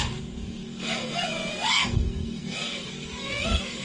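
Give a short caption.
FPV freestyle quadcopter's DJI Snail 2305 2400KV motors whining in flight, the pitch swooping up and down with the throttle.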